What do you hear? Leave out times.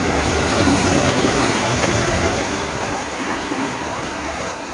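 Sea waves washing against a rocky shore as a steady rush.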